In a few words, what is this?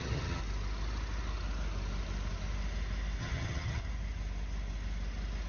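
car engine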